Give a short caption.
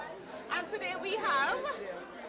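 Speech: a woman talking in an interview, with the chatter of other voices in a large hall behind.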